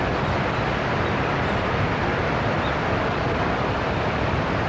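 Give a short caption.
Senpiro Falls, a tall waterfall heard from across the valley, rushing as a steady, even roar.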